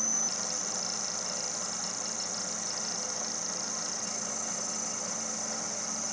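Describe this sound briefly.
Vertical milling machine running, its new 3/8-inch four-flute end mill taking a light finishing cut of a few thousandths along a flat of a stainless steel bolt head. A steady high whine runs throughout.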